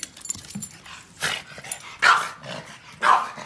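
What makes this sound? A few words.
dog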